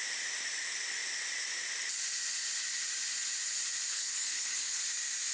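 Steam venting through the Ninja Foodi Pro's pressure-release valve, a loud, steady hiss: a quick manual release of the pressure after cooking. Its tone shifts slightly a little under two seconds in.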